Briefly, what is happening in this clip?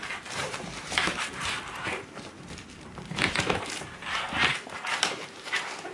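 Cat and kittens scuffling and scampering in and around a fabric pop-up play tent on a wooden floor.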